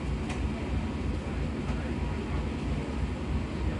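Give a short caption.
Steady low rumble of a Star Ferry's engine running under way, with a wash of water and wind noise on deck.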